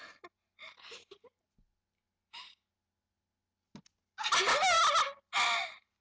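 A person giggling in short breathy bursts, then breaking into loud laughter close to the microphone about four and a half seconds in.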